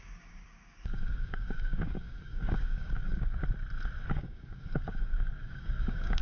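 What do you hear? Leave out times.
Mountain bike running fast down a dirt and rock trail: tyres rolling and wind rushing over the helmet- or chest-mounted action-camera microphone.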